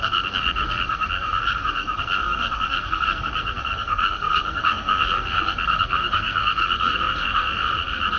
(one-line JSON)
{"title": "zhuwei, Tamsui Dist., New Taipei City - Frog chirping", "date": "2012-04-19 19:45:00", "description": "Frog calls, garbage truck arrived, traffic sound\nSony PCM D50", "latitude": "25.14", "longitude": "121.46", "altitude": "4", "timezone": "Asia/Taipei"}